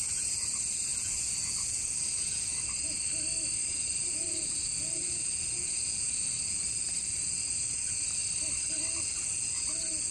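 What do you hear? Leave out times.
Frogs croaking in short runs of three or four calls, a few times over, above a steady high chorus of crickets and other insects.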